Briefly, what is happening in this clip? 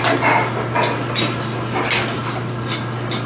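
Two huskies play-fighting: a few short dog vocal noises.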